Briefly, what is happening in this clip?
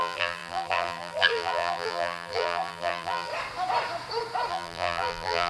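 A pack of small dogs barking and yapping over one another in a steady, overlapping chorus.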